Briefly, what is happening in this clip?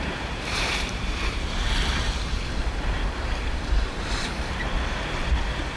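Water rushing and splashing along the hull of a Drabant 27 sailboat moving under sail, with steady wind rumble on the microphone.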